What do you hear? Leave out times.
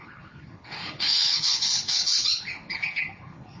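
Long-tailed shrike (cendet) singing: a rapid series of short, rasping calls and quick high notes.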